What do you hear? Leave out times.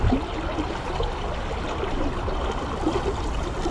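River water rushing steadily.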